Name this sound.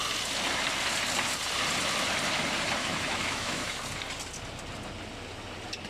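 concrete pour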